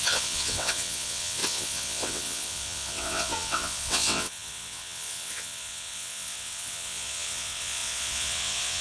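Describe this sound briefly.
Food sizzling loudly in a hot pot over a wood fire, with a metal spoon clinking and scraping as it is stirred.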